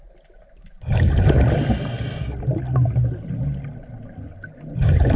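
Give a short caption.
A scuba diver's regulator heard underwater.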